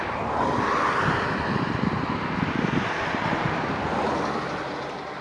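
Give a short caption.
A vehicle driving past on the road.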